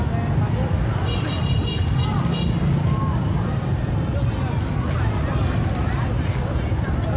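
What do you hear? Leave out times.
Crowd chatter over a steady low rumble.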